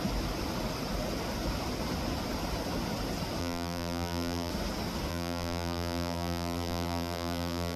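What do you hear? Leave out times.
Mountain stream water running steadily over small rock cascades, a continuous rushing hiss.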